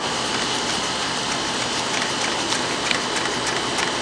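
Chef's knife chopping chervil on a plastic cutting board: light, irregular taps of the blade on the board, several a second. Under them runs a steady background hum and rush, the loudest sound.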